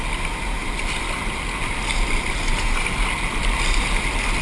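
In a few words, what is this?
river rapids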